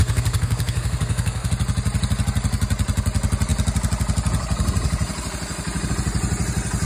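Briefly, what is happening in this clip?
A 1996 Honda FourTrax 300 ATV's air-cooled single-cylinder four-stroke engine idling steadily.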